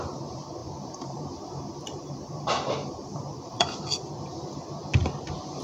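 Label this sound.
spoon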